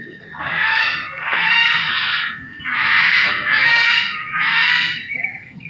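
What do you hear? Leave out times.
Birds calling.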